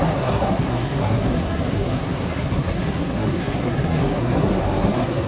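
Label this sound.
machinery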